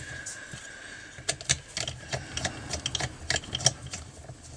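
Irregular light metallic clicks and ticks of a hand driver working the two screws that hold the muffler onto an Echo 2655 string trimmer, with tool and fingers knocking against the metal parts.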